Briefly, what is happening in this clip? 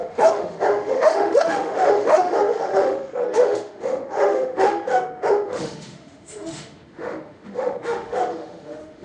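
Shelter dogs barking continuously in a kennel block, the barks of several dogs overlapping into a dense, unbroken din.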